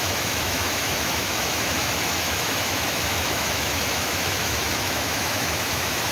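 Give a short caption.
Shallow stream water rushing in small cascades over a low rock ledge: a steady, loud splashing that does not change.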